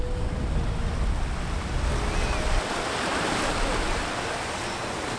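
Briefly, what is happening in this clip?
Sea waves washing up on a sandy shore, a steady rush of surf, with wind buffeting the microphone in gusts.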